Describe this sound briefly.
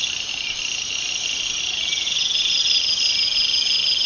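Night chorus of insects.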